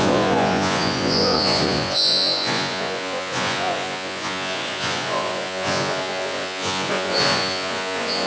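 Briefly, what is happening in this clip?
Basketball being dribbled on a hard gym court, with repeated sharp bounces, short high sneaker squeaks and crowd and player voices echoing in the hall.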